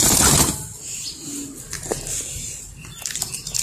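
A short burst of rustling and handling noise from a black francolin held in the hand, its feathers and wings moving against the hand, lasting under a second. It is followed by quiet with a few faint clicks.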